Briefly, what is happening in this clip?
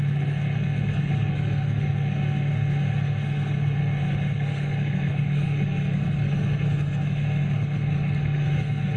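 Motorcycle engine holding a steady drone at motorway cruising speed, with wind and road rush over it; the pitch does not change.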